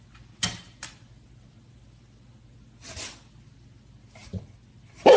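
Golden retriever giving a few short sniffs, then one loud bark near the end.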